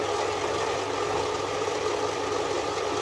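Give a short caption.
Small metal lathe running steadily at constant speed, its motor and gearing giving an even hum.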